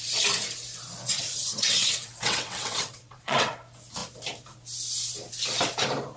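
Scattered clicks and knocks with bursts of rustling from handling a steel tape measure against a wooden panel and its cardboard packaging. One sharp knock, the loudest, comes just past the middle.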